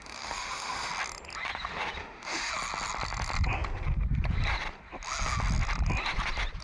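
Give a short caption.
Spinning reel being cranked to wind in line, a steady mechanical whirr of the rotor and gears broken by short pauses.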